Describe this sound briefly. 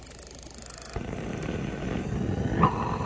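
Gas burner of a live-steam model locomotive being lit.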